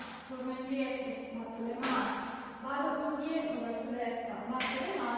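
Three sharp cracks about two and a half seconds apart, each ringing on briefly in the room, over a continuous voice.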